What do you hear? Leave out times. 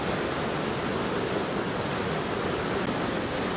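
Steady, dense rush of white water from the Tomara Waterfall and its torrent tumbling over rocks. The flow is running high with spring snowmelt.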